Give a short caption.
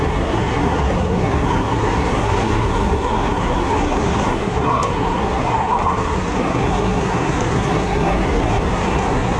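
Four-stroke 270 cc kart engine running hard on a lap. Its note falls and climbs again a few times as the kart slows for corners and accelerates out, over a steady rush of wind on the microphone.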